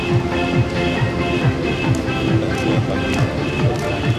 Many middle-aged women are dancing and dance aerobics
Sony Hi-MD MZ-RH1 +Sony ECM-MS907